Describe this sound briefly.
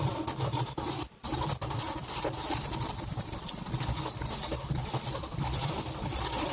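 A hand metal saw cuts through the metal housing of an encoder clamped in a vise.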